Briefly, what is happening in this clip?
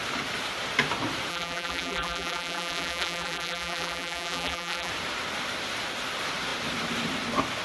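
Light clicks and taps of hand work on the brake booster mounting brackets at a car's firewall.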